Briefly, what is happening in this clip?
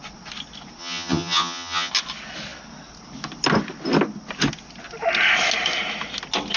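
Hand ratchet clicking as bolts are backed out on a 5.9 Cummins diesel engine. Scattered clicks and short runs come first.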